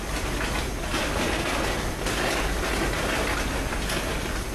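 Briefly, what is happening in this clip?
Grated cheese being sprinkled by hand over a tray of vegetables in sauce: faint, irregular rustling with soft light ticks.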